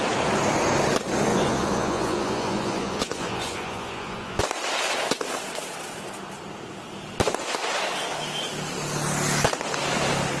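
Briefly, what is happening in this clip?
Aerial fireworks going off in a long series: sharp bangs at irregular intervals, with crackling between them.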